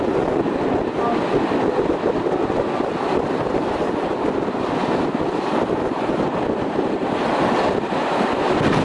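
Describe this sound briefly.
Passenger train running along the line at speed, heard from the carriage window: a steady rumble of wheels on rails with rushing air.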